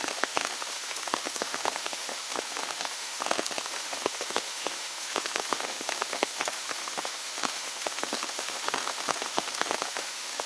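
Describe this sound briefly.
Steady rain falling on the forest.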